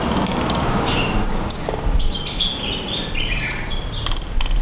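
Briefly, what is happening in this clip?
Scattered metal clinks, taps and knocks of hand tools, a T-handle tool and a 14 mm spanner, working on the bare aluminium crankcase of a small two-stroke grass-trimmer engine.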